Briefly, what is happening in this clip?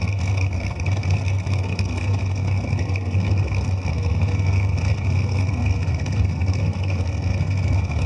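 Dragster engine running loudly at the starting line, a steady low drone.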